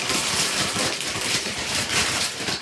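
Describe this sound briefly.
White plastic Amazon poly mailer bag being pulled and torn open by hand: a continuous crackling rustle of thin plastic.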